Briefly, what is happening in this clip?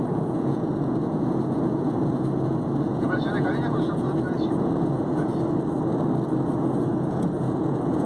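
Steady cabin noise of a Boeing 737-800 in flight: a deep, even rumble of engines and airflow heard from a seat over the wing.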